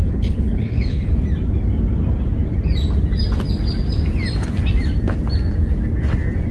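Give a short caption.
Many small birds chirping and twittering, short overlapping calls scattered throughout, over a faint steady low rumble of outdoor background noise.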